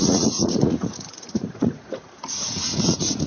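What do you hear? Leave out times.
Fishing reel clicking as it is cranked, bringing a hooked white sturgeon up to the boat, with three loud spells of hiss.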